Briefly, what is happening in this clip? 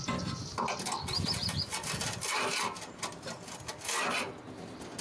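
Irregular clicks, knocks and scraping from hand work on the van's sheet metal.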